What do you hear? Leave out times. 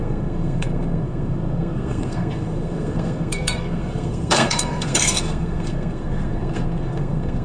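A metal ladle clinking and scraping against a steel serving bowl and brass pot as curry is ladled out: scattered sharp clinks.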